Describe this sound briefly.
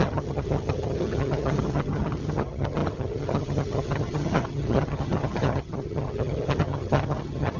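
Open motorboat running at speed, its engine a steady drone, with frequent sharp knocks as the hull slaps the chop and wind buffeting the microphone.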